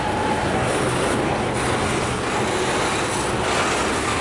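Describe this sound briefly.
Double-stack intermodal freight cars rolling past: a steady rumble and clatter of steel wheels on the rails.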